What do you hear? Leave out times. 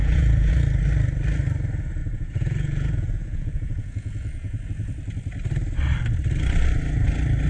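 ATC three-wheeler engine running under way, with heavy low rumble from wind on the microphone.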